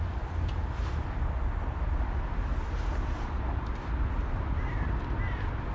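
Steady low outdoor rumble at the water's edge, with a couple of faint short bird calls about four and a half seconds in.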